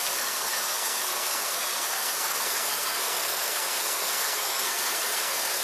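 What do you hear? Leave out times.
Rice combine harvester running steadily: a loud, even mechanical noise from the engine and machinery.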